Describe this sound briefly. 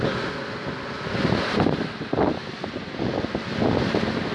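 Wind buffeting the microphone aboard a motorboat under way, gusting unevenly, over the rush of water along the hull.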